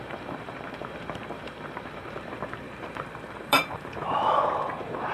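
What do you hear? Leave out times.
Hot pot broth boiling steadily with small pops and bubbles, while a metal ladle scoops and clinks against the pot and a porcelain bowl.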